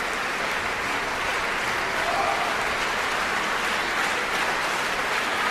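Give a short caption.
Audience applauding steadily throughout.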